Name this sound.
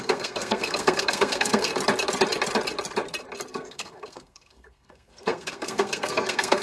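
sewing machine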